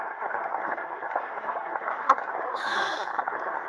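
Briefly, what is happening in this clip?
Shallow river water rushing steadily over and around a low concrete sill.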